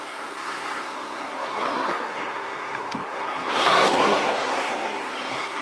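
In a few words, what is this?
ocean waves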